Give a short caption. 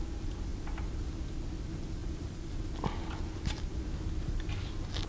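Scattered light clicks and taps of a hand tool on metal as the stopper bolts of a surface-grinder attachment on a belt grinder are tightened, over a steady low hum.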